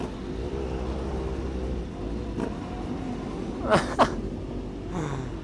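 Engines of motorcycles and cars running steadily with a low rumble, with two quick, sharp blasts of revving a little past the middle.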